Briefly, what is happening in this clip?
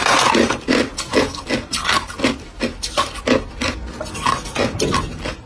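Hard clear ice chunks being bitten and chewed close to the microphone.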